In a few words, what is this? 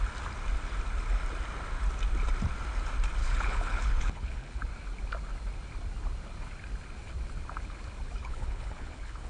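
river water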